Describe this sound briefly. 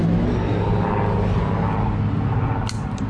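Airplane flying overhead: a steady low drone.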